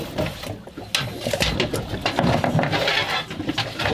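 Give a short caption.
A gaffed cod being handled on a boat deck: irregular knocks, thuds and clatter from the gaff, fish and gear.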